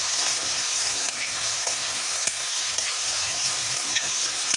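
Tomato masala sizzling steadily in a pan as marinated soya chaap pieces are scraped from a glass bowl into it with a spoon, with two sharp clicks of the spoon against the bowl.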